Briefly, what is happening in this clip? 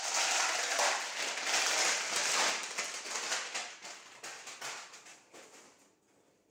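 A coiled PVC air hose being handled, with rustling and crinkling noises.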